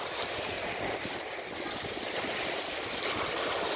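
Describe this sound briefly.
Sea-of-Azov surf: small waves breaking and washing over a pebble shore.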